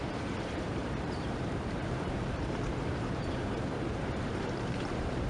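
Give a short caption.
Steady rush of fast river water running over rapids: a continuous, unbroken noise, strongest and deepest in the low end.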